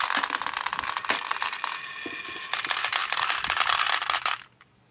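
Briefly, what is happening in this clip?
Marbles rolling and clattering down wavy slide tracks and tumbling into the bed of a toy dump truck: a dense rattle of rapid clicks.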